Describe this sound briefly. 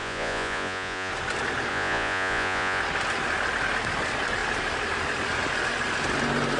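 A four-wheel-drive vehicle's engine running steadily.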